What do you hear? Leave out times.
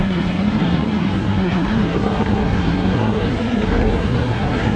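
Snowmobile engine running under way.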